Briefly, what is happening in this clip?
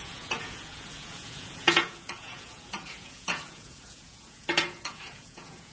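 Oil sizzling on a large flat metal griddle while a metal spatula scrapes and clanks against it, giving about a dozen sharp, irregular clinks over a steady hiss.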